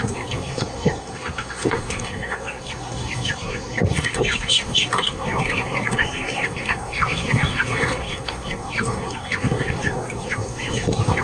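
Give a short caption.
Young poultry peeping and chirping in a coop: a busy run of short, high calls, with a few sharp knocks.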